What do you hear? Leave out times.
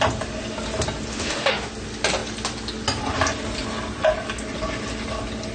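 Corn tortilla pieces frying in hot oil in a skillet, a steady sizzle, with irregular clicks and clatters of metal tongs and crisp fried chips being moved onto a paper-towel-lined tray.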